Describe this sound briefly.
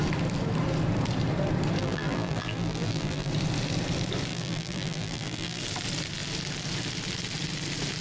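Sliced onions and coconut flakes sizzling steadily in hot coconut oil in a frying pan, with a few clicks of the spatula against the pan as they are stirred.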